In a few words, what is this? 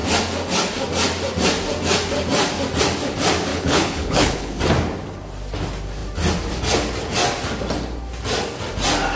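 hand saw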